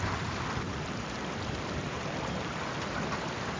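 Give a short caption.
Steady rain-like hiss with low rumbles of thunder swelling a few times.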